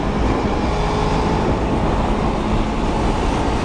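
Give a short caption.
Yamaha MT-25's 250 cc parallel-twin engine running under way at a fairly steady pitch, with a heavy rumble of wind and road noise on the microphone.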